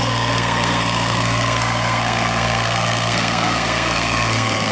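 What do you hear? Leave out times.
John Deere farm tractor's diesel engine pulling a weight-transfer sled at steady high revs under full load.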